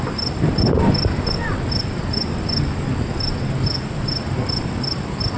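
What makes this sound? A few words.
cricket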